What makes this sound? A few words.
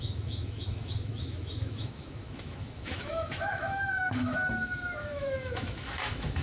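rooster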